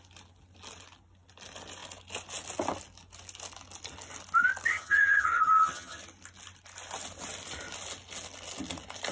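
Thin plastic bag crinkling and rustling as it is handled and packed, with a light knock about two and a half seconds in. About four and a half seconds in comes a short whistle of a few notes that rises, then falls.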